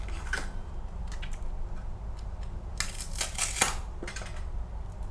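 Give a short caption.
Crinkling and crackling of a scorched cardboard ramen pot with an aluminium-foil inner layer as it is handled, folded and torn open, coming in several bouts.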